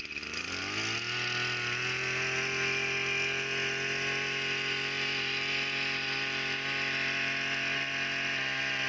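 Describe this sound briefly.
Echo 23 cc two-stroke engine of a backpack power sprayer running.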